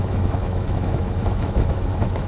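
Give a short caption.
EGO LM2135SP 56-volt battery self-propelled lawn mower running under load: a steady hum of several tones from the motor and spinning blade, with the rough rush of grass being cut.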